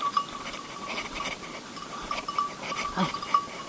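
Bell on an English setter's hunting collar ringing steadily with a jingling flicker as the dog works through the woods, over the rustle of footsteps in dry leaf litter.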